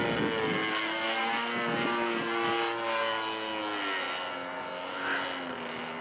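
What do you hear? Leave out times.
A 3DHS Extra 330LT radio-controlled plane flying overhead.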